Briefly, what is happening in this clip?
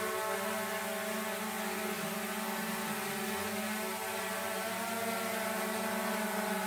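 DJI Mavic Air 2 quadcopter hovering, its four motors and propellers giving a steady whine made of several stacked tones. The pitch wavers slightly as the drone holds its position.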